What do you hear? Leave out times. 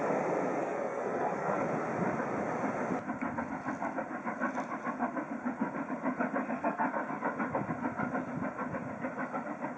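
A steam-hauled train of coaches passes close by.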